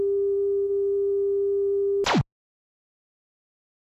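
Steady test-card tone, a single low beep held for about two seconds. It is cut off by a short burst of static with a falling pitch sweep.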